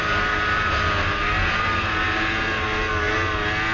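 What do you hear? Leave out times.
Snowmobile engine running under throttle through snow, its pitch rising and falling with engine speed.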